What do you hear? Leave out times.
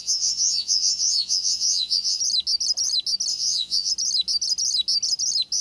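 Horsfield's bush lark (branjangan) singing without pause.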